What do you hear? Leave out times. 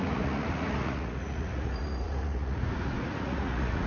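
City road traffic: a steady low rumble and hiss of passing vehicles.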